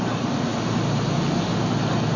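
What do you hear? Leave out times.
Boat engine running with a steady drone, over the rush of water and wind past the moving hull. A few faint clicks sound on top.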